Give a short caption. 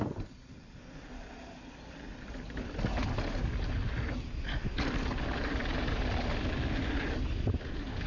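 Mountain bike riding fast down a dirt trail: a steady rush of wind over the handlebar camera's microphone and tyres rolling over dirt, with the bike rattling.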